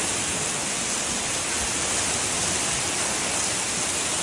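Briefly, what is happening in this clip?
Waterfall spilling down a steep rock face onto boulders.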